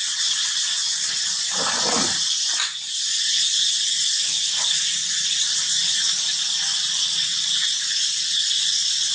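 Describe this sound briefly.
Steady high-pitched chorus of insects.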